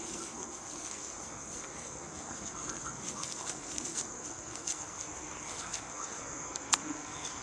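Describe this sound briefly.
Outdoor ambience: a steady high insect drone, with scattered sharp clicks and rustles and faint short chirps.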